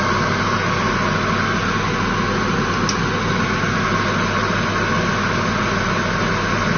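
Steady electrical hum with a constant hiss, and one faint short tick about three seconds in.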